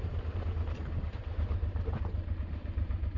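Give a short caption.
Honda Transalp XL600V's V-twin engine running steadily on the move, a loud low drone whose pitch rises and falls gently with the throttle.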